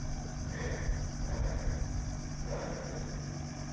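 Steady high-pitched insect chorus, with a faint low steady hum underneath.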